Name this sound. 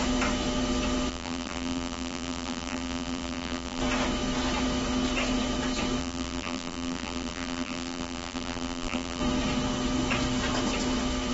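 ticking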